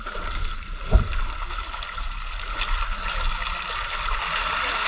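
Shallow river water running steadily over stones, with splashing as a cast net full of fish is hauled out through it. One dull thump about a second in.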